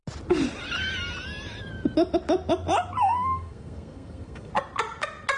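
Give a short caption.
A person laughing hard in rapid bursts, with higher wavering voice sounds in between.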